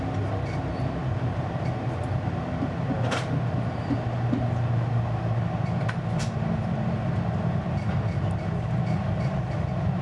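Steady rumble and low hum of an Amtrak Pacific Surfliner passenger car running along the track, heard from inside the car. Two sharp clicks stand out, about a third of the way in and again a little past halfway.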